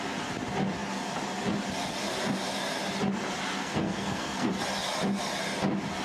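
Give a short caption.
Steam locomotive pulling away from a station.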